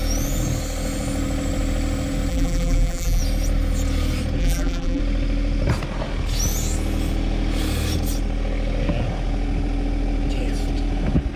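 John Deere 1025R compact tractor's diesel engine running steadily, driving the 260 backhoe's hydraulics, with a few brief high whines over the engine. A hydraulic hose at the backhoe valve has rubbed through and is leaking.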